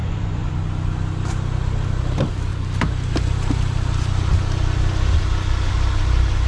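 Car engine idling steadily, with two sharp knocks about two and a half and three seconds in.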